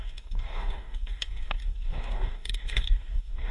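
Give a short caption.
Santa Cruz Megatower enduro mountain bike descending a dirt singletrack: tyres scraping over dirt and roots, with frequent short clatters and rattles from the chain and frame over bumps, under a heavy rumble of wind on the microphone.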